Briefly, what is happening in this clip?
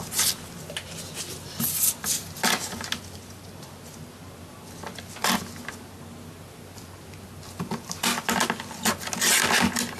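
Sliding-blade paper trimmer cutting printed sticker sheets: scraping passes of the blade along its rail, sharp clicks as the rail and sheets are set down, and paper handling, in irregular clusters.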